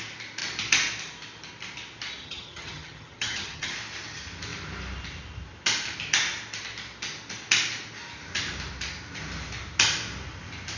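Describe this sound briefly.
Computer keyboard keys clacking in quick, irregular runs of keystrokes as a passage is touch-typed at speed.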